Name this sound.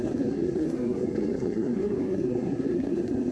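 engine sound simulator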